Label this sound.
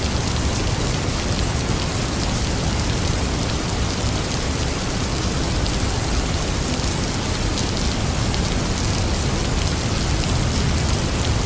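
rain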